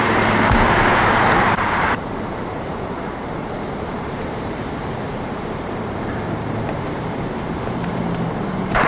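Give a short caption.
Steady high-pitched drone of insects over an outdoor background hiss, with a few sharp clicks from hands working tape and cables.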